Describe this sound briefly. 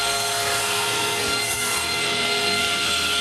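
Table saw running and crosscutting a wooden frame to length: a steady blade whine under the noise of the wood being cut.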